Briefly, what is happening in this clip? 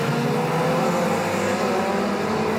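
Engines of a pack of 1600cc autocross cars racing, several engines revving up and down at once and overlapping as the cars go through the corner and pass.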